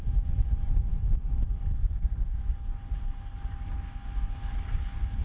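John Deere S690i combine harvester running while cutting wheat: a deep, continuous rumble of engine and threshing machinery with a steady whine on top, and gusts of wind buffeting the microphone.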